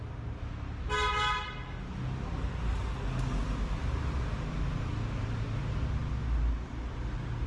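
A car horn gives one short toot about a second in, over a steady low rumble of street traffic.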